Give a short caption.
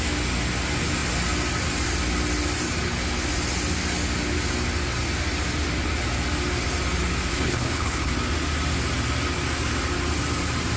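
Loram rail grinder train passing close by: a steady low diesel engine hum from its power units, mixed with the constant rolling noise of the cars on the rails.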